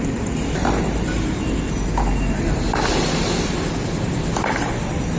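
Sharp single knocks on a concrete cricket pitch, from a bat or tape ball striking it. Two loud ones come about three seconds and just under five seconds in, with a couple of fainter ones before, over a low steady background noise.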